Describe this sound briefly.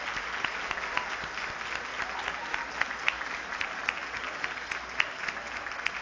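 A large audience applauding, many hands clapping together and slowly dying down.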